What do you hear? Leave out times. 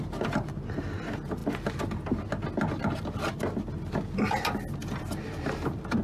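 Hands working a rubber windscreen-washer hose into place behind a car's wheel-arch liner: irregular small clicks, taps and rustles.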